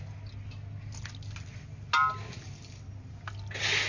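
Steel ladle clinking against an aluminium pressure cooker and steel plates while dal is ladled out over rice. There are light taps, one sharp ringing clink about two seconds in, and a soft scrape and pour near the end, over a low steady hum.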